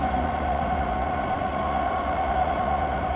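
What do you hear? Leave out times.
Class 66 diesel locomotive's two-stroke V12 engine running.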